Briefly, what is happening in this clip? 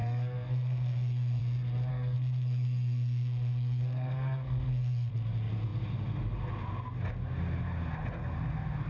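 Four-cylinder enduro race car's engine heard loudly from inside the cabin, running hard as the race gets under way.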